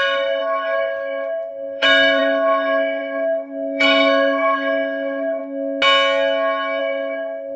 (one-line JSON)
{"title": "Chastre, Belgique - Villeroux bells", "date": "2011-03-13 16:35:00", "description": "The two bells of the small Villeroux church, ringed manually. We are two persons ringing. The first bell is extremely old and extremely poor.", "latitude": "50.60", "longitude": "4.61", "timezone": "Europe/Brussels"}